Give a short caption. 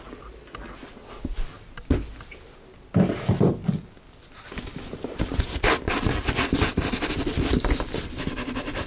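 Gloved hands and a small white plastic device rubbing, scratching and tapping over a leather handbag.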